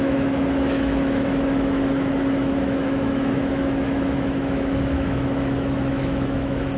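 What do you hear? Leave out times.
Steady machinery drone on an airport apron beside a parked airliner, a constant low hum over a rushing bed, with fainter low rumbles coming and going.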